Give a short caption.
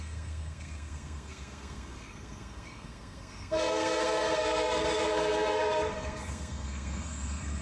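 Freight locomotive's multi-tone horn sounding the grade-crossing signal, long, long, short, long, over a grade-crossing warning bell ringing steadily.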